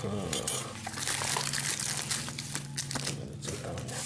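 Black plastic parcel wrapping crinkling and a cardboard product box rustling and knocking as they are handled and pulled apart, with small clicks and clinks throughout over a steady low hum.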